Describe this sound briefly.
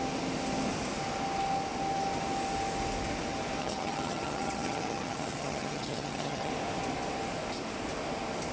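CNC knife cutting machine with its automatic fabric feeder running: a steady, fan-like rush of air with a steady high whine, and a few faint ticks.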